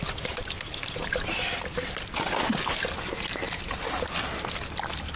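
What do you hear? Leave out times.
Hands groping through wet mud and muddy water in a hole, squelching and sloshing, with many scattered sharp clicks and slaps.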